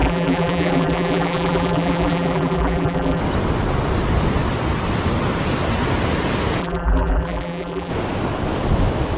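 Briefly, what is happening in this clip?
Ocean surf surging and washing over a rock ledge, with wind buffeting the microphone.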